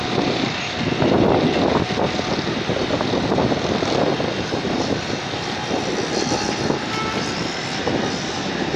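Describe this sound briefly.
Wind buffeting the microphone in uneven gusts, over a faint steady drone of distant city noise, with a few faint high chirps.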